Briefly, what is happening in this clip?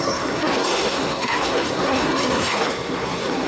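Heil Rapid Rail automated side-loader garbage truck on a CCC LET2 chassis: the engine runs as the truck pulls up and stops, with air-brake hisses and high brake squeals.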